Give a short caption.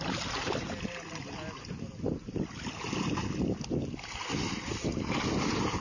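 Shallow water sloshing and splashing as people wade through a flooded field and push bamboo polo fish traps down into the water, coming and going unevenly, with wind rumbling on the microphone.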